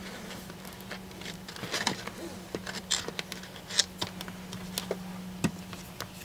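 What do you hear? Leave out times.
Black electrical tape being wrapped around the seam of a cut plastic soda bottle.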